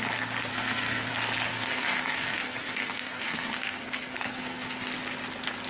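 A motorhome's engine running at a low, steady idle hum as the vehicle turns slowly into a pitch, under a constant crackling hiss. The lower part of the hum drops away about one and a half seconds in.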